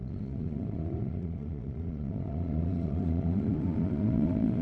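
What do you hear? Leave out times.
Cabin sound of a 2007 MCI D4500CL coach with a Caterpillar C13 diesel: the engine runs steadily.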